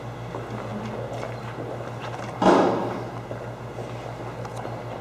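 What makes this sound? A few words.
thump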